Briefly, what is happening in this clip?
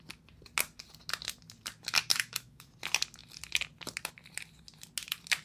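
Millennium Air chocolate bar's wrapper crinkled and rustled between fingers in irregular crackling bursts.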